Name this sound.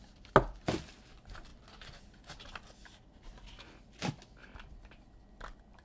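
card pack wrapper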